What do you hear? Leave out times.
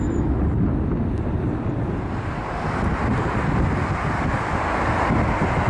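Airbus A321 jet engines rumbling steadily as the airliner climbs away after takeoff.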